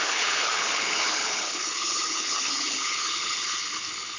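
Compressed-air avalanche airbag (RAS removable airbag system) inflating: a loud, steady rush of escaping air that eases off near the end as the bag fills.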